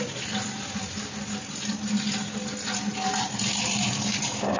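Kitchen tap running into a stainless steel sink while a wooden chopping board is rinsed and scrubbed under the stream, with a sharp knock near the end.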